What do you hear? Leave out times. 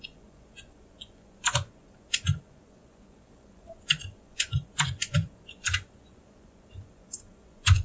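Typing on a computer keyboard.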